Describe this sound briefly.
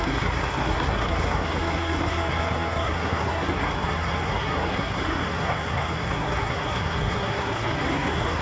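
DAF XF105's Paccar MX 460 six-cylinder diesel idling steadily, an even low rumble with no change in engine speed.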